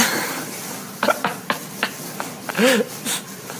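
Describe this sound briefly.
Foam packing peanuts rustling and squeaking as a small dog burrows through a box full of them.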